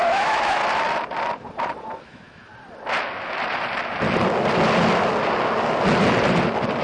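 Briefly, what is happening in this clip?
Airflow from a paraglider flight buffeting the microphone of a selfie-stick camera. It is loud and rumbling.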